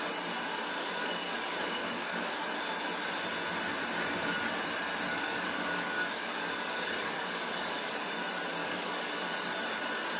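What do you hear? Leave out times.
Electric countertop blender running at full speed, grinding chopped sausage with a little water.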